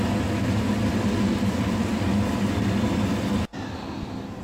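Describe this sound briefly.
Chicken bones and vegetables in water at a hard boil in a stainless steel pot on high heat: a steady, loud boiling noise.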